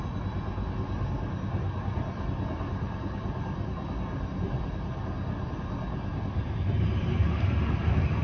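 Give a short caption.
A PKP Intercity Eurocity passenger coach running at speed: a steady rumble of wheels on rail, heard from inside the carriage.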